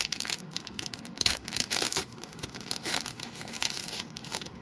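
Foil wrapper of a Topps Garbage Pail Kids Chrome card pack being torn open and crinkled by hand: a run of sharp crackles that die down near the end.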